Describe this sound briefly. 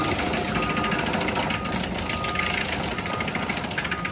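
Bobcat compact track loader running hard as its Angry Chipmunk disc mulcher head chews through brush and saplings.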